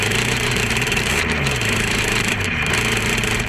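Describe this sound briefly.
Sand-dune quad (ATV) engine heard from on board, running at low, uneven revs.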